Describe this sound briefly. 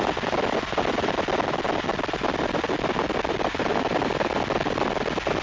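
Helicopter in flight heard from inside its cabin: the steady, rapid chop of the main rotor blades over the engine and airflow noise.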